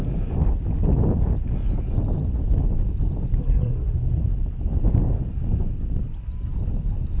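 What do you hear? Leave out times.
Wind buffeting an outdoor camera microphone, a steady low rumble.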